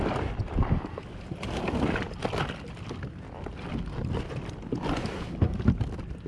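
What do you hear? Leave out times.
Irregular knocks, scrapes and rustling as a freshly caught yellowfin tuna is handled and stowed in an insulated fish bag on a plastic fishing kayak.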